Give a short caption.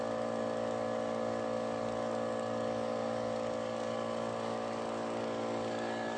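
Brute 10-gallon, 2.5 HP air compressor running steadily, its motor and pump filling the tank with air.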